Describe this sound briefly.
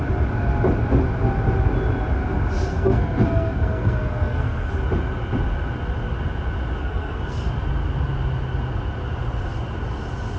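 Cabin running noise of a Sotetsu 12000-series electric train: a steady rumble of wheels on rail with scattered clicks over the rail joints.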